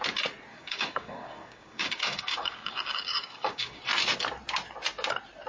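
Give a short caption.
A red-handled hand tool working at the base of a small bonsai in its pot: a run of irregular clicks and short scrapes.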